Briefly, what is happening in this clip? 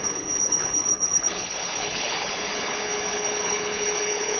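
Automatic paper dona (bowl) making machine running as its die presses foil-laminated paper into 8-inch bowls.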